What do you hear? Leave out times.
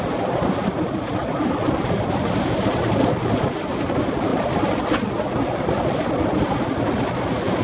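Steady rush of wind on the microphone of a bicycle-mounted action camera at about 28–30 mph, mixed with the tyres rolling on a concrete velodrome track.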